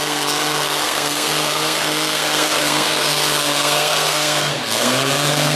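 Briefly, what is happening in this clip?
Farmall 460 tractor's six-cylinder engine pulling hard under load against a weighted sled, its pitch creeping up steadily.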